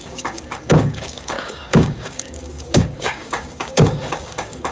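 Long wooden pestle pounding cassava and plantain into fufu in a wooden mortar: one heavy dull thud about once a second, with softer knocks between the strokes as the dough is turned by hand.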